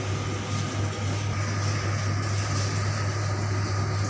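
Steady low machine hum with an even hiss of air noise over it, typical of a kitchen fan or air-conditioning unit running.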